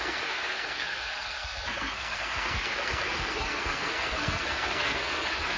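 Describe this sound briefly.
Small waterfall pouring into a shallow rock pool: a steady rush of falling water.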